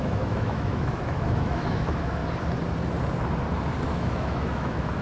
West Loop Gate, Chicago, IL, USA - Nearing Union Station, Chicago (Urban ambiance)
Simple recording of downtown ambiance near Chicago's Union Station. Just me with a Tascam DR-07 set up on a concrete ledge, peering out towards cabs and bikers racing down one of the city's busier avenues. Used a wind screen and low cut filter, was around 9 AM in the middle of July morning commute. You can also hear people walking past and pulling luggage on rollers and little bits of their conversations.